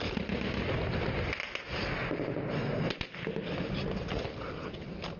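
Scattered gunshots in a firefight, sharp cracks at irregular intervals, one of the loudest about three seconds in. Underneath, continuous rustling and scraping of gear and rock as the soldier scrambles over the boulders.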